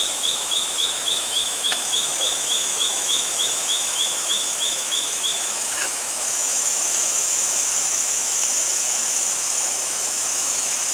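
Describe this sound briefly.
Tropical rainforest ambience.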